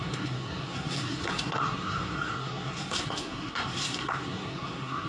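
Kitchen knife cutting peeled bottle gourd into small pieces on a plastic cutting board: a scattering of short knocks of the blade through the gourd onto the board, clustered in the middle, over a faint low hum.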